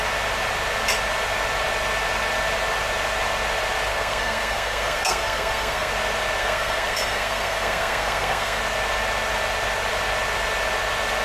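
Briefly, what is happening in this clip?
Cooling fans of a DEC PDP-11/34A minicomputer running at reduced speed, a steady, very noisy whir with a faint hum, broken now and then by short sharp clicks.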